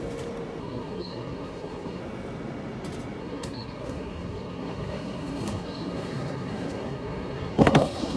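Steady background hum of a convenience store at the copier, with faint short high beeps every two to three seconds and a brief loud rush near the end.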